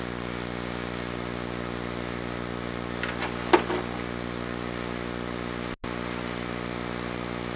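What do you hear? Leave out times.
A steady electrical hum on a home-video sound track, holding one level throughout.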